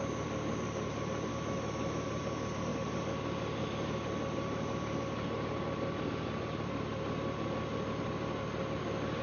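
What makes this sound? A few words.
motorcycle engine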